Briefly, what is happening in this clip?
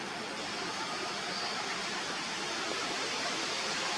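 Steady outdoor background hiss in a forest, with a few faint, short high chirps here and there.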